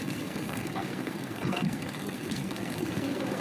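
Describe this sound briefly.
Water running steadily from a cast-iron public drinking fountain's spout into its stone basin.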